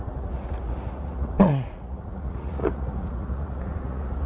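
Motorcycle engine idling with a steady low rumble of street traffic around it. About one and a half seconds in, a brief loud sound drops sharply in pitch, with a smaller one a second later.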